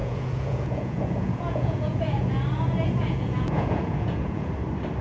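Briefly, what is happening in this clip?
Steady running noise of a passenger train heard from inside the carriage.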